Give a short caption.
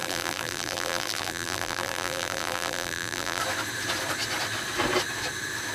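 Wire whisk stirring milk, water and sugar in an enamel saucepan, its wires scraping faintly against the pan with a few light clicks.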